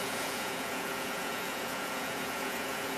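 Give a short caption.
Okuma Crown 762SBB CNC turning center running with a steady mechanical hum and a few steady tones.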